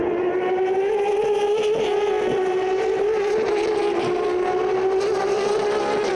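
A pack of Turismo Carretera race cars' six-cylinder engines running hard together, a loud steady drone held at a fairly even high pitch that wavers slightly near the end.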